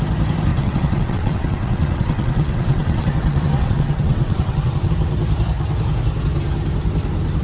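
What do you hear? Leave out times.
1962 Mercedes-Benz 300SE's fuel-injected straight-six starting from cold.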